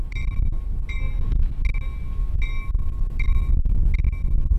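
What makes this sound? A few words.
train bell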